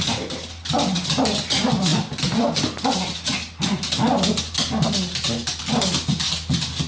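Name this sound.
dog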